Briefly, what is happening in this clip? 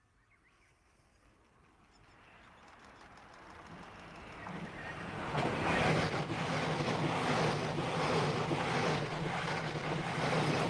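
Two electric trains passing at speed, their wheels clacking rhythmically over the rail joints under a steady low hum. The first grows loud, passes and fades.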